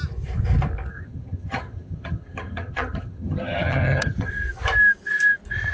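Sheep bleating: a brief high bleat just after the start and one long bleat about three and a half seconds in, then four short high-pitched calls in quick succession. Scattered knocks and a low rumble run underneath.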